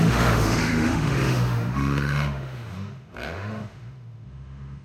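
Dirt bike engine revving hard as it rides past close by, loudest at first, its pitch dropping as it goes by and then fading. A shorter burst of revving follows about three and a half seconds in.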